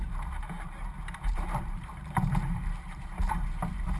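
Outrigger canoe crew paddling in rhythm, the blades catching the water with a splash about once a second, over a steady low rumble of wind on the microphone.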